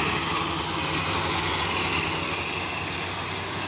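Diesel engine of a loaded dump truck running as it passes close by, with a steady high-pitched whine over it. The sound eases off slightly near the end.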